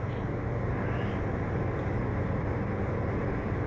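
Steady, faint background noise: room tone with a low hum and no distinct events.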